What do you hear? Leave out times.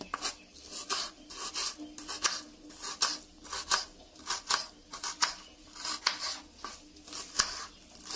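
Kitchen knife chopping a large red onion on a cutting board.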